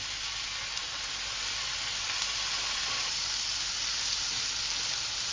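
Strips of smoked pork belly sizzling in a dry nonstick frying pan, with no oil added: a steady frying hiss that grows a little louder about one and a half seconds in.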